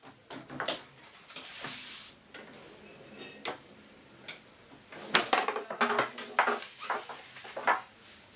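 Foosball table in play: sharp clacks and knocks of the ball against the plastic players and the table walls, with the steel rods knocking, coming in irregular strikes and a quick cluster a little past halfway.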